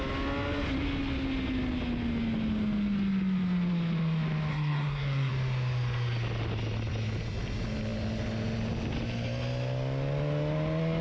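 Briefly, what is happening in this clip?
Motorcycle engine running under way, its pitch rising and falling again and again as it speeds up and eases off.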